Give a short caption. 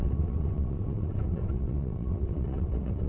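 Steady engine and road noise heard inside a semi-truck's cab while it is driving.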